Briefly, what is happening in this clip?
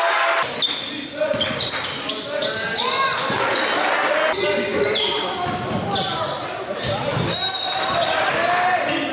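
Live basketball game sound in a gym: a ball bouncing on a hardwood court, with shouting from players and spectators. Everything echoes through the hall.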